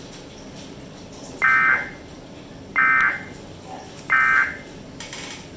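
Emergency Alert System end-of-message data tones: three short, buzzy, high-pitched bursts about a second and a half apart, marking the end of the alert.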